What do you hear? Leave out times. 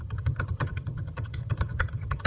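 Fast typing on a computer keyboard: an uneven run of many quick key clicks.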